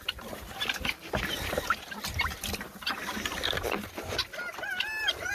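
Chickens clucking, with a rooster crowing in several parts about five seconds in, its last note long and slightly falling. Scattered knocks and rustles come from a rubber bucket being carried.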